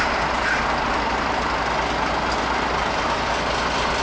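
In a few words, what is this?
truck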